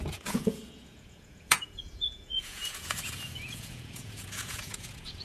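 Knocks and clicks of a small wooden box being handled on a wooden desk, with one sharp click about one and a half seconds in as its lid comes open. A few faint bird chirps follow.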